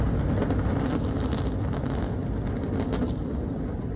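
Low rumble of two multi-storey buildings collapsing in an explosive demolition, with many sharp crackles through the first three seconds, slowly fading.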